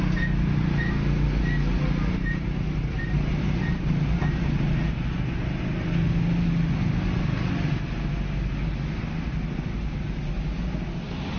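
Heavy dump truck's diesel engine running close by as it crosses the railway tracks, followed by other road traffic. A faint short high beep repeats about every two-thirds of a second and stops about four seconds in.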